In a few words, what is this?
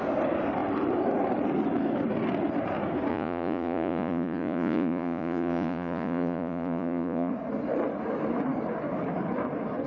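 jet aircraft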